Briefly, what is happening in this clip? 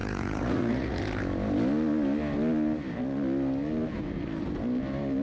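Dirt bike engine heard from the rider's own onboard camera, revving up and falling off again and again as the bike accelerates, shifts and brakes through a motocross lap.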